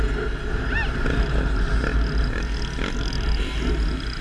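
Sport ATV engine running under way, mixed with heavy wind buffeting on the helmet-mounted microphone, with a brief rise and fall in engine pitch about half a second in.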